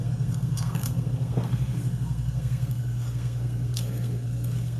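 A person chewing and biting a mouthful of food, with a few light clicks of a metal fork against a ceramic bowl, the sharpest near the end, over a steady low hum.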